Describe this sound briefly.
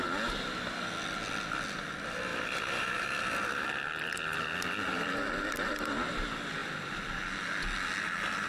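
MX2 motocross bikes racing on the track, several engines running at once and revving up and down as they go round.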